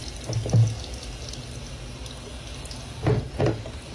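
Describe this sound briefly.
Bathroom sink faucet running hot water into a plastic jug, with several sharp knocks as the jug is handled against the sink.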